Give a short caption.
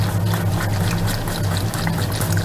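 Wire whisk beating a thin liquid cocoa, milk and flour cream mixture in a stainless steel bowl: wet sloshing with quick light ticks of the whisk against the bowl, over a steady low hum.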